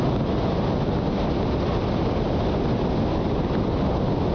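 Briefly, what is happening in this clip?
Steady low rumble of a car driving: road and wind noise, even throughout with no distinct events.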